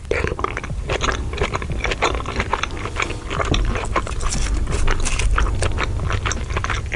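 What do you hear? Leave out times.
Close-up mouth sounds of a person eating tteokbokki and fried seaweed rolls: dense, irregular crunching and chewing.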